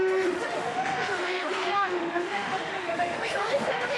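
Indistinct chatter of spectators at an ice hockey game, several voices talking over one another.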